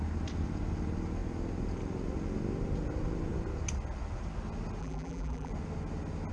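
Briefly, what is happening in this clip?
Flatbed tow truck's engine running and pulling away.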